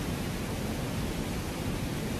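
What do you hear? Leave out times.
Steady rush of a swollen, muddy river pouring over rocks and a low weir, an even noise with no break.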